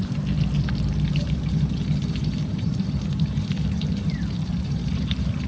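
Fish frying in oil in a wok over a wood fire: a steady noise with scattered small pops.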